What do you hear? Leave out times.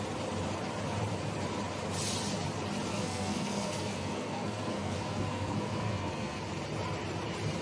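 Pulp-moulding factory machinery running with a steady hum over a low rumble, broken by a few short hisses of released air at irregular intervals.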